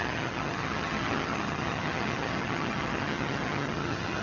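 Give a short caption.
Road traffic at a city junction.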